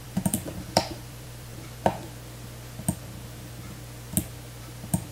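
Computer mouse and keyboard clicks, about eight of them: a quick run of three about half a second in, then single clicks roughly once a second, over a faint steady low hum.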